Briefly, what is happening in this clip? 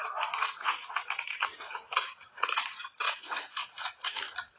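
Eating sounds of rice and mutton curry being mixed by hand and chewed: a dense, steady run of small wet clicks and smacks.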